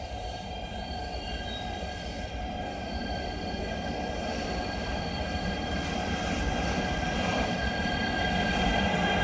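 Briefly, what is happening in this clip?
Electric freight train of intermodal wagons carrying lorry trailers rolling into a station. Its brakes and wheels give a steady high-pitched squeal over the rumble, which grows louder as the locomotive passes close, typical of a train braking to a stop.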